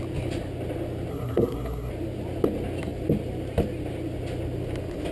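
Cleaver chopping through raw beef chuck onto a plastic cutting board: a handful of sharp knocks at uneven intervals, starting about one and a half seconds in, over a steady low hum.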